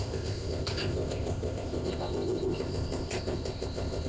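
A metal spoon clinks twice against a glass bowl of thick ground chutney as it is stirred, the two clicks a little over two seconds apart, over a steady mechanical hum.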